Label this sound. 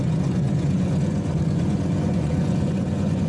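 car engine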